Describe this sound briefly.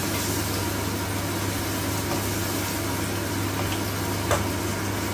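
Steady low electrical hum.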